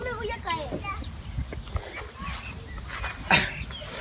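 A high voice talks or calls in the first second, then fainter voices over a steady low rumble, with one brief knock about three and a half seconds in.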